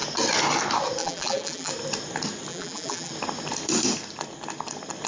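Slotted steel ladle stirring thick mashed jackfruit curry in a steel pot, scraping and clinking against the pot in irregular clicks, with a louder clink about four seconds in.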